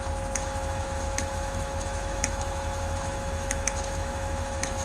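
About six faint, short computer-mouse clicks spread over a few seconds, above a steady low electrical hum and a faint steady tone.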